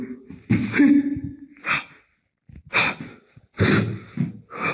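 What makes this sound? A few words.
breathing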